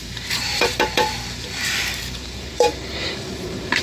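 Metal clinks and knocks as the steel parts of a Yanmar B8 engine are handled during teardown. A few quick knocks come within the first second or so, and one louder, briefly ringing clink comes almost three seconds in.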